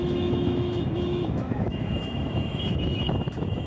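Busy road traffic heard from a moving motorbike: a steady rumble of engines and tyres, with a long held tone, likely a horn, through the first second and a half and a higher steady tone in the second half.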